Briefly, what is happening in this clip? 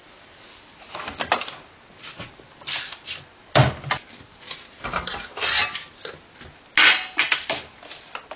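Hard plastic clicks, knocks and clatter from a facial steamer being handled.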